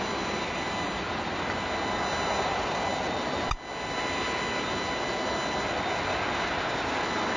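Airbus A380's four Engine Alliance GP7200 engines at taxi idle: a steady jet rush with a faint whine. A single sharp click cuts across it about three and a half seconds in.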